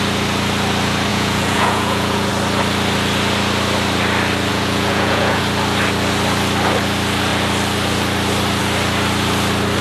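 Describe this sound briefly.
A stiff brush scrubbing a foam-covered rubber floor mat, an uneven scratchy sound.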